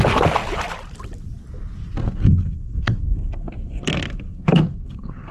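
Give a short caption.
Water splashing and sloshing at the side of a plastic kayak, with irregular knocks and clatters as a landed redfish is handled in the landing net.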